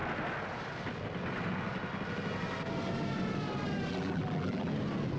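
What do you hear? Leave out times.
Aircraft engines droning with whining pitches that glide up and down, like diving warplanes.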